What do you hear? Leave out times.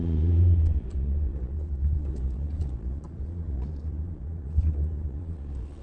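Car engine and road rumble heard from inside the cabin as the car pulls away and picks up speed, the engine note rising several times through the gears.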